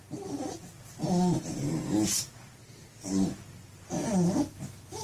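A dog making loud, contented vocal sounds, about six short pitched grunts and groans, while rolling on its back and rubbing it on a carpet. A brief scuffing noise comes about two seconds in.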